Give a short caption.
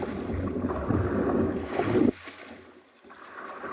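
Water sloshing and splashing against a sea kayak's hull as it is paddled, in irregular surges with a few short lulls, and wind buffeting the microphone.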